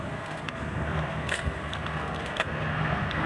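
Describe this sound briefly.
Boeing B-17 Flying Fortress's four Wright Cyclone radial piston engines droning on a low pass overhead.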